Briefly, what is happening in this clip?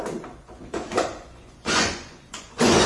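Cordless drill boring a pilot hole into a butcher block countertop.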